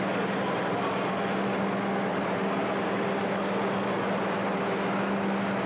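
Loud, steady machinery drone with a constant low hum, as on a working ro-ro cargo deck while a roll trailer is towed in.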